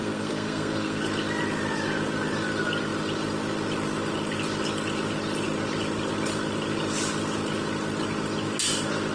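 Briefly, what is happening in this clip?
Aquarium filter pump running with a steady electric hum and water trickling into the tank.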